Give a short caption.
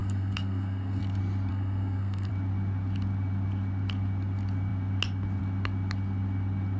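Plastic baby spoon stirring rice in a bowl, giving a few sharp clicks and taps against the bowl at irregular moments. A steady low hum sits underneath.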